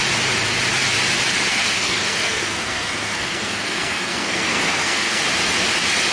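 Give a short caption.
Heavy tropical downpour: rain pouring down hard in a steady, loud hiss that swells a little now and then.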